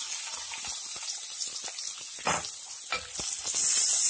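Sliced onions frying in hot oil in an earthenware clay pot, sizzling, with a spatula knocking and scraping against the pot a few times. The sizzle grows much louder near the end as the onions are stirred through the oil.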